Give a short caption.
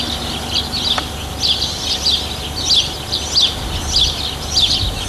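Small birds chirping over and over.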